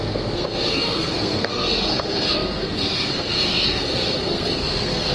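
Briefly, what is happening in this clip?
Steady loud drone of running machinery on an offshore oil platform, with brief rubbing and knocks of the camcorder against clothing as it is carried.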